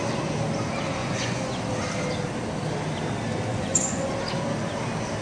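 Steady outdoor background noise with a faint steady hum, scattered faint short chirps and a small click about three and a half seconds in; no clear sound from the bear itself.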